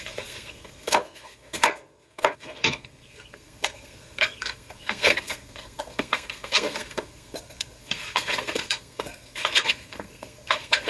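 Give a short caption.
A knife slicing a peeled potato on a plastic cutting board.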